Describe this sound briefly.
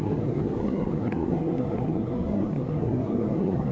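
Steady cabin noise of a jet airliner in flight: an even, low rumble of engines and rushing air heard from a window seat, with a faint steady hum running through it.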